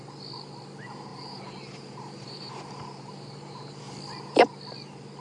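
Crickets chirping in short repeated pulses over a steady low hum, with one sharp click about four seconds in.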